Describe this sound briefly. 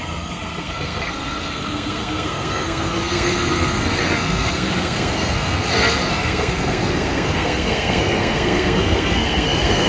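Multiple-unit passenger train passing close on the adjacent track, its wheels rumbling over the rails with a thin high squeal, growing louder as it goes by.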